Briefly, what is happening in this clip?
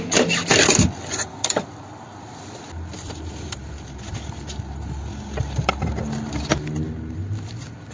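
Hand tools clinking and scraping against a car turbocharger's metal fittings as it is worked loose: scattered single clicks.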